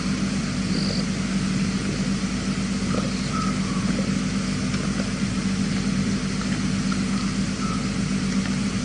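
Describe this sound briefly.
Night ambience: a steady hiss and low hum, with faint, scattered short calls of frogs.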